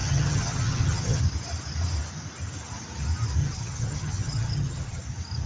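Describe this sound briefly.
Riverbank ambience: insects chirping steadily.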